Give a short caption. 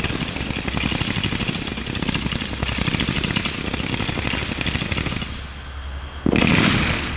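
Brothers Pyrotechnics Sound and Light Show 213-shot firework cake firing.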